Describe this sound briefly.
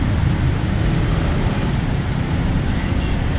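Street traffic.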